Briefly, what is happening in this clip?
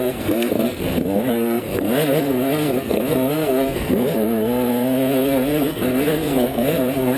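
Dirt bike engine heard from the rider's helmet, revving up and down continuously as the throttle is worked and gears change while riding off-road.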